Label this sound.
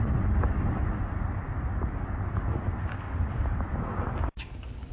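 ambient noise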